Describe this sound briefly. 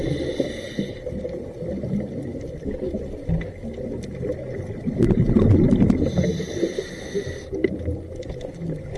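Scuba diver breathing through a regulator underwater.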